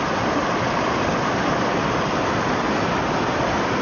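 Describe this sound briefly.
Water rushing steadily over a low concrete weir and churning into white water below: a loud, even noise with no breaks.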